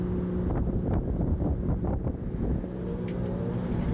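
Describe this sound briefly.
CaptiveAire rooftop restaurant exhaust fan, with its newly installed replacement motor, switched on and running, moving air again. A steady motor hum over rushing air.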